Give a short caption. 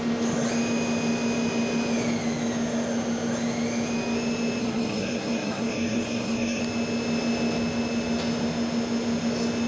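Hardinge Bridgeport VMC650B vertical machining centre running, a steady electric machine whine made of several tones.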